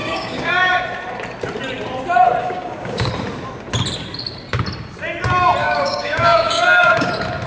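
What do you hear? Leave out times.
Basketball game in a school gym.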